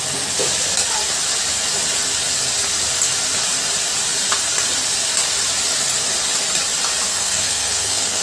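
Chopped tomatoes sizzling steadily in oil in a steel kadai, with a few sharp light clicks from a steel spoon as poppy-seed paste is scraped in.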